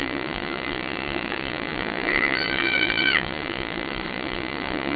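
Baby goat bleating in a high, squeaky, dolphin-like call. The end of one call comes right at the start, then one call of a little over a second about two seconds in, dropping in pitch as it ends.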